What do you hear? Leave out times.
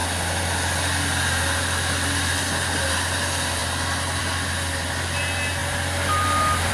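Heavy diesel earthmoving machinery running steadily: a large Hitachi hydraulic excavator working with a dump truck alongside.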